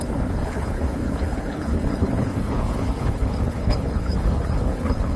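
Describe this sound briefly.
Wind rushing and buffeting over the microphone with tyre noise on asphalt while riding an e-bike, a steady low rumble that rises and falls in gusts. A few faint, short rising chirps come through now and then.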